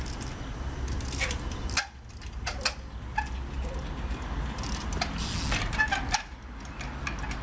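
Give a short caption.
Trials bike hopping onto and off concrete fountain edges.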